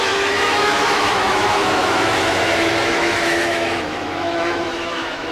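A pack of Lightning Sprint cars, small winged open-wheel race cars, running together with several engine notes overlapping.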